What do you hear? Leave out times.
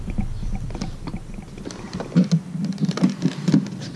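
A cardboard product box being handled and turned over in the hands, with rustling scrapes and several knocks as it touches the table.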